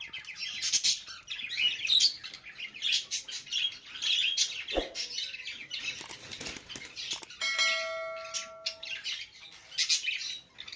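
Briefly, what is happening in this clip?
Many caged small parrots, cockatiels among them, chirping and twittering without a break.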